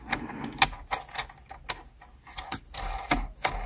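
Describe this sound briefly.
A ratchet clicking as the steering wheel's centre bolt is run down onto the steering column.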